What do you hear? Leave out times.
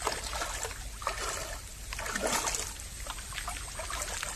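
Shallow water trickling and splashing in short, irregular bursts, stirred by hands groping through a pond or river bed for freshwater mussels (setua).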